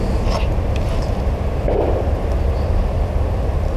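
Steady low rumble of wind and handling noise on a body-worn action camera's microphone, with a few faint clicks near the start and a short knock about two seconds in.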